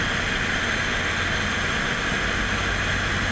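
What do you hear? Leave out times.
Steady cabin noise in a BMW F10 M5 on track: a low, even engine drone under tyre and wind hiss, with no change in pitch.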